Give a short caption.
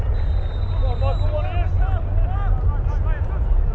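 Soccer players shouting and calling to each other out on the pitch, faint and scattered, over a steady low outdoor rumble.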